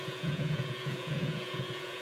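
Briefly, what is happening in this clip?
Electric hand mixer running steadily, its beaters whisking cake batter in a plastic bowl.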